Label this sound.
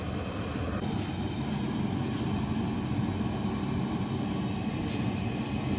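gas burner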